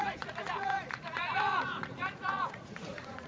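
Several voices shouting short, high-pitched calls across a soccer pitch in quick succession, overlapping one another.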